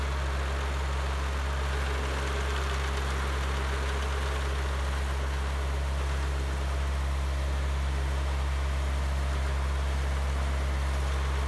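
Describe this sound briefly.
A John Deere tractor's diesel engine runs steadily under the harsh, even scraping of a front-mounted triple steel-wire weed brush working over cobblestones.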